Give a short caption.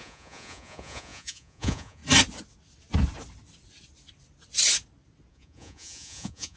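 Clear plastic shrink wrap being torn and crinkled off a Mac mini's cardboard box. Scattered rustles and taps come first.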